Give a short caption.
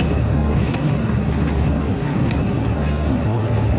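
Butcher's knife trimming beef flat iron steaks on a cutting board: a scatter of faint short clicks and scrapes from the blade and handling. A steady low hum runs underneath throughout.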